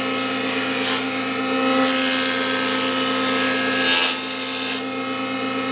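Jointer running with a steady motor hum, its cutterhead hissing as a board's edge is fed across it to true the edge for a glue-up; the cutting is loudest from about one and a half seconds in until about four and a half seconds in.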